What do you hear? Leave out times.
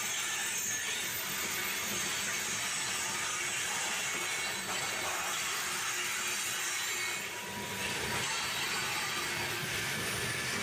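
Train rolling past close by: a loud, steady hiss and rumble of steel wheels on the rails, with faint squealing tones at times.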